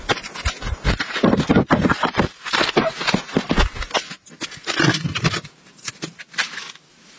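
Split firewood clattering and knocking as logs are pulled from a woodpile and handled: a fast, irregular run of wooden knocks that thins out over the last couple of seconds.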